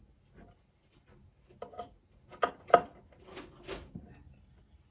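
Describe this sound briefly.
Scattered small clicks, taps and rubbing from metal and plastic parts of a QHY filter wheel being handled.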